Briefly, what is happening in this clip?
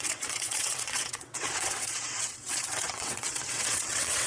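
Plastic bag of sliced cheese crinkling and rustling as hands dig into it and pull slices out: an irregular run of small crackles and clicks.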